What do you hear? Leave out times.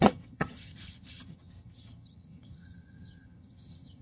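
Pine boards of a glued cross lap joint knocking and scraping against a wooden workbench as the joint is handled.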